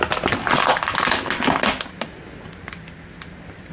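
Plastic beef jerky pouch crinkling as it is handled and turned over: a rapid run of crackles that stops about two seconds in.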